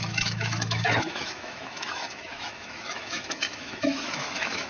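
Wood fire crackling and popping in the firebox of a wood-burning pottery kiln as it is stoked, with a dog giving short whines in the first second. A steady low hum cuts off about a second in.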